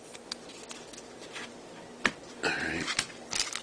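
Baseball trading cards handled and shuffled by hand, with a sharp click a little over two seconds in and a short pitched sound just after. Near the end a foil card pack starts crinkling as it is picked up to be opened.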